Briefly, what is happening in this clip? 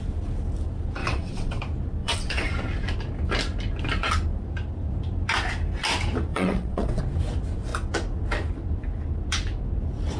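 Plastic bottles being handled on a tiled ledge: scattered clicks, knocks and rustles as the pump top is taken off a plastic pump sprayer and the cap of a concentrate bottle is opened, over a steady low hum.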